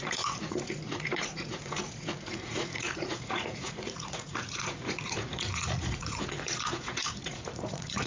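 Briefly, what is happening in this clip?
Close-miked chewing and wet mouth sounds of eating stretchy cheese with hashbrown, with many small clicks, smacks and soft crunches.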